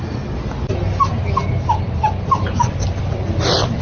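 Cavapoo puppy whimpering: a string of six short, high, slightly falling whines in quick succession, followed near the end by a brief rustle.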